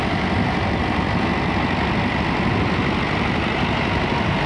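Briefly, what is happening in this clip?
New Holland Fiat 640 diesel tractor engine running steadily, driving a wheat thresher through its PTO.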